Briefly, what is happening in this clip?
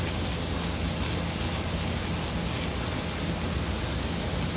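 Raw chicken burger patty sizzling in hot oil in a nonstick pan.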